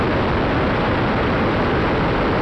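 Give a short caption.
Loud, steady rushing of wind and propeller noise picked up by an onboard camera on an electric E-flite T-28 Trojan RC airplane under power, from the takeoff roll into flight, with a faint steady whine underneath.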